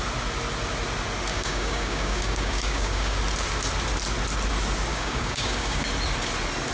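A sheet of paper being folded and creased by hand into a paper airplane: soft rustling with a few short, sharp crinkles as the folds are pressed flat, over the steady whir of an electric fan.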